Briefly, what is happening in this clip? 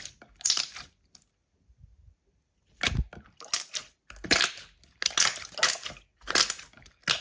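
Slime being pressed and squeezed by hand, giving sharp pops and crackles as trapped air bursts: single pops between thicker runs of crackling, with short pauses in between.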